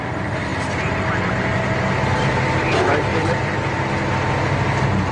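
A steady low hum like idling vehicle engines, with faint indistinct voices about halfway through.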